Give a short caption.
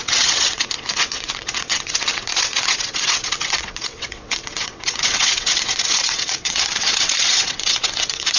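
Paper and plastic packaging rustling and crinkling as enamel pins are put back into their paper sleeves and a clear plastic bag.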